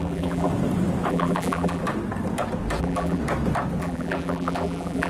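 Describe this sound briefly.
Hammering on a wooden float frame.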